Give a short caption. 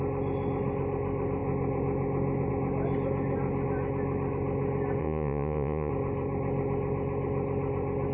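Diesel engine of a Demag truck-mounted mobile crane running steadily, its pitch shifting slightly a couple of times.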